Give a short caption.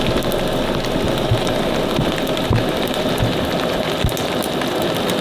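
Steady rain falling, with scattered sharp pops and crackles from a damp wood campfire that is struggling to burn.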